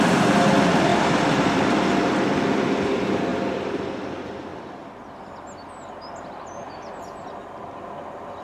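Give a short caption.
Transport for Wales Class 175 Coradia diesel multiple unit arriving along the platform: its diesel engines and wheels on the rails grow louder, peak as it passes close.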